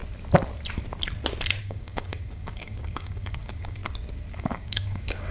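Close-miked chewing: wet mouth clicks and smacks as a mouthful of food is chewed with the lips closed, with one sharp louder click about half a second in.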